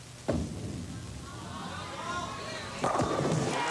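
A bowling ball is laid onto the wooden lane about half a second in and rolls down it, then crashes into the pins for a strike about three seconds in. The crowd cheers as the ball nears the pins and after the hit.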